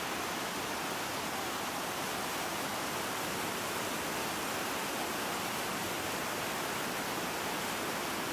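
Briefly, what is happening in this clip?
Large whitewater rapid churning through breaking waves and a hole: a loud, steady rushing of water without a break.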